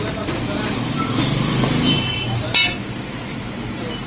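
Busy street-market background of voices and road traffic, with one sharp knock a little under three seconds in.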